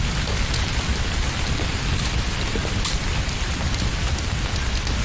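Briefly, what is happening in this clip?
Heavy, torrential rain falling steadily over a deep low rumble, with scattered sharp drip and splash clicks.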